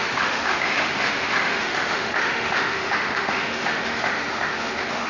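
An audience applauding, a crowd of hands clapping at once, slowly dying down toward the end.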